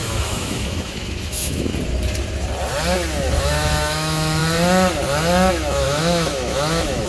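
Gasoline chainsaw running up in a sao tree while cutting a branch. From about two and a half seconds in, the engine revs rise and fall repeatedly, about twice a second.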